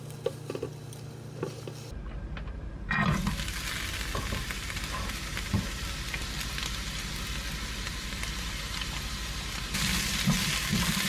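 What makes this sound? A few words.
frying food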